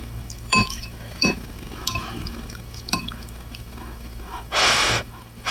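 Mostly quiet: a fork clinks lightly twice against a clear plastic bowl of instant noodles as they are stirred and lifted, followed by a short puff of breath about four and a half seconds in.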